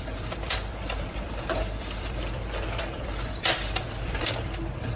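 Popcorn being scooped with a spoon from a steel kadhai into a steel plate: light stirring noise with a few sharp clicks of metal on metal, the loudest about three and a half seconds in.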